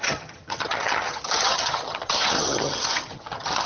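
Utility knife slicing through Tyvek HomeWrap house wrap in a level cut across the window sill, with crinkling of the sheet and scattered sharp clicks. One click a little past the middle is the loudest.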